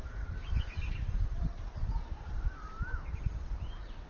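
Birds chirping, with a few short whistled calls that swoop up and down in pitch, over an irregular low rumble.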